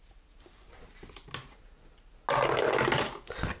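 Two six-sided dice rolled into a dice tray: about two and a half seconds in they rattle for about a second, then settle with a few clicks. Faint handling noise comes before.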